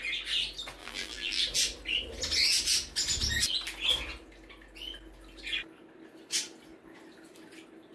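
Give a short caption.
Pet budgerigars and other small parakeets chirping and chattering.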